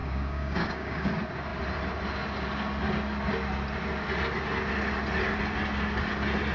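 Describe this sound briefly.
1988 Caterpillar D4C bulldozer's diesel engine running steadily under load.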